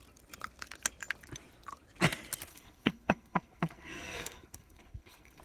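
A dog biting and crunching on an icicle: a run of sharp cracks and crunches of breaking ice starting about half a second in and growing louder, then a short rough rustle near the end.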